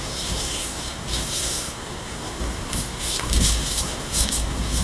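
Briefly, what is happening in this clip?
Printed paper rustling and crinkling as hands fold and crease it into an origami model, in irregular crisp bursts.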